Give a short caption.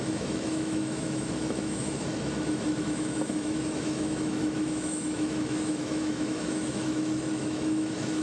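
Boeing 747-400D's four jet engines at takeoff climb power as the jumbo climbs away: a steady, loud engine noise with a strong steady hum.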